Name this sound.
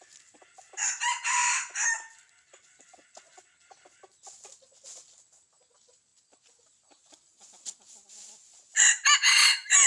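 rooster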